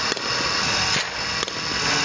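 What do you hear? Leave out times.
Fastpitch softball bat hitting pitched balls again and again in batting practice.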